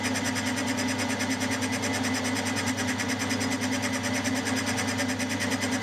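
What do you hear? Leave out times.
Milling machine running a 60-degree dovetail cutter along the bedway of a cast-iron model lathe bed: a steady machining sound with a fast, even pulsing that does not change.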